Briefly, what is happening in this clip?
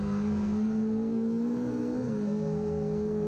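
Turbocharged Volvo 940 drag car's engine held at high, steady revs, heard from inside the cabin.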